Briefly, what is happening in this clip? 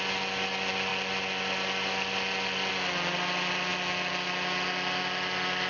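Remote-control blimp's propeller motors running close by with a steady whine, the pitch stepping up and down several times as the throttle changes.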